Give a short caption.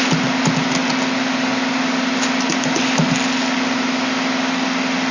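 Computer keyboard keys clicking a few at a time as a password is typed, over a steady microphone hiss and a low hum.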